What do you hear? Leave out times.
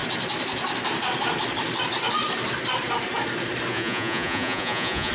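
Shih Tzu panting, faint, quick and rhythmic.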